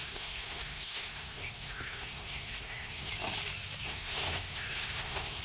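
Hand sickle cutting through ripe wheat stalks near the ground: a run of short, crisp rustling strokes as handfuls are sliced, the sharpest about a second in.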